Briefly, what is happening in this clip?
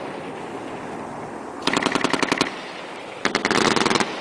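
M240B 7.62 mm machine gun fire.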